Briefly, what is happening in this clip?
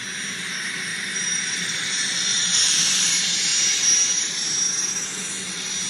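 Sound decoder of a ScaleTrains N scale Union Pacific GTEL gas turbine locomotive playing its turbine sound.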